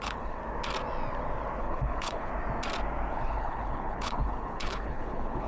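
DSLR shutter firing for an interval time-lapse: pairs of clicks about half a second apart, the shutter opening and closing on a half-second exposure, repeating every two seconds. Under them runs a steady rushing noise with a low rumble.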